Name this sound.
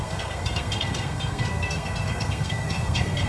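crossing bell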